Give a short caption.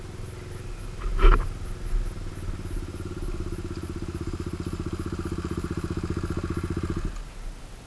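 Dirt bike engine running under throttle along a rough trail, with several sharp knocks and clatters as the bike hits bumps.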